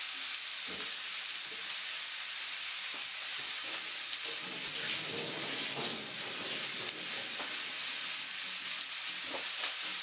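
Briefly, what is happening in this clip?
Sausage and vegetables sizzling steadily in a hot frying pan.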